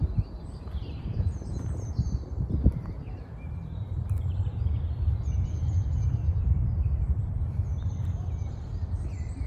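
Several small birds chirping and singing in spring woodland, short high calls scattered throughout, over a steady low rumble.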